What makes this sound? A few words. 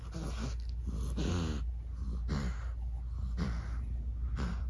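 cat breathing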